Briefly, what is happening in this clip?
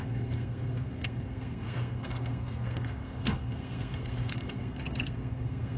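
Light clicks and taps of steel brake lines being bent by hand and worked into the ports of a brake master cylinder.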